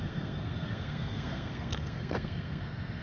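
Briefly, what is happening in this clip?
Steady low rumble of city traffic.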